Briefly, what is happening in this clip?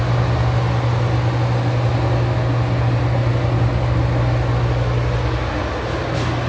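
Steady low hum with a rushing air noise over it, typical of a ventilation fan running in a small tiled room.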